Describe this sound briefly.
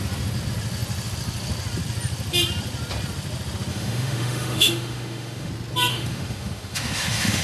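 Cars and motorcycles passing at slow speed in a convoy, their engines making a steady low hum. A few short sharp sounds stand out.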